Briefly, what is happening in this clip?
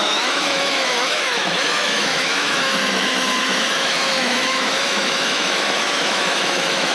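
Milwaukee M18 cordless chainsaw cutting through a log, its electric motor running steadily under load as the chain bites the wood.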